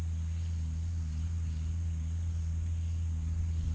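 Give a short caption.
John Deere 7610 tractor's six-cylinder diesel engine pulling a no-till drill, a steady low drone that grows louder as it approaches.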